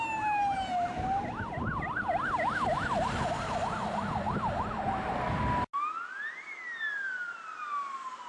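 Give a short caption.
Fire engine sirens wailing, several slow rising and falling sweeps overlapping as fire engines and a command car pass on an emergency run.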